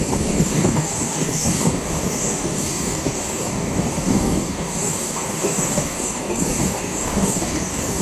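Indian Railways passenger coach running at speed around a long curve: a steady rumble of wheels on rail with irregular clatter from the track, heard from the open doorway.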